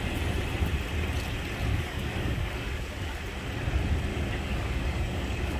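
Outdoor street background noise: a steady low rumble with no distinct events.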